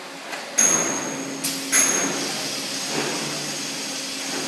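Pneumatic clamp cuber stacking concrete blocks: a steady machine hum, with two sudden hisses of compressed air from its valves, about a second in and again at two seconds, and metal knocks as the clamp works.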